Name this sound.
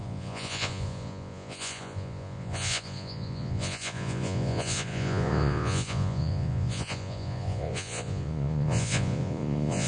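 welding arc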